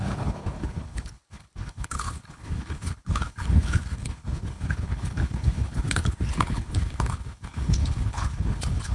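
Close-miked crunching and chewing of crisp biscuit sticks, with irregular sharp crunches over a low mouth rumble.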